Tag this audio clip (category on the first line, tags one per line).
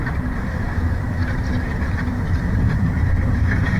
Soundscapes > Nature
artistic-intervention
raspberry-pi
phenological-recording
weather-data
nature
field-recording
sound-installation
natural-soundscape
Dendrophone
alice-holt-forest
modified-soundscape
data-to-sound
soundscape